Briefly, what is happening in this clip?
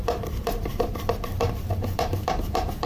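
Hand screwdriver backing out a small screw that holds a battery charger's circuit board in its plastic case: a run of small, irregular clicks and scrapes as the bit turns.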